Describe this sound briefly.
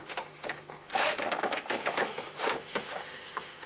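Scattered clicks and clattering knocks of a screwdriver and hands against the hard plastic cooling-fan shroud and radiator support as the fan assembly is worked loose and lifted.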